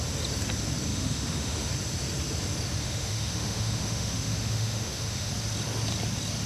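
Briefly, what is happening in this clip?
Insects chirring steadily over a low rumbling background.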